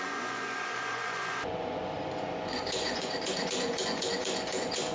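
Steady machine hum, which changes abruptly about one and a half seconds in, then a run of light metallic ticks, about three or four a second: a steel vernier caliper's jaws knocking against the milled metal workpiece as the slot is measured.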